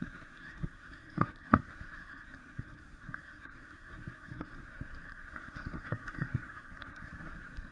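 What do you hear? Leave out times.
Electric mountain bike riding fast over a dry, leaf-covered dirt trail: a constant rumble and rattle of tyres and frame on the rough ground, with irregular sharp knocks as the bike jolts over bumps and roots.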